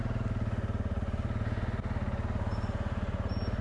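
Honda CRF300 Rally's single-cylinder engine running steadily at low revs as the motorcycle rides slowly, with a fast, even beat of firing pulses.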